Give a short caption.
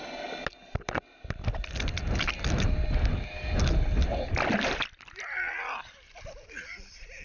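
A GoPro's microphone underwater in the lake.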